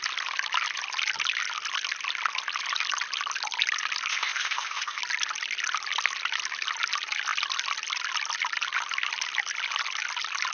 Soundscapes > Nature
Small Low Marble Stream Water
creek, river, stream, Water, waterstream